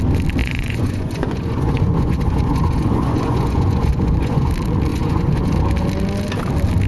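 Renault Clio engine pulled hard on a cone-course AutoSolo run, its revs climbing and falling as the car accelerates and slows for the turns, heard from inside the cabin over steady tyre and road noise.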